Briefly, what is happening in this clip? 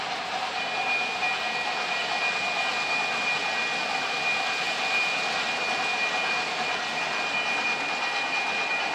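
O gauge model trains rolling along three-rail track, a steady rumble of wheels and running gear.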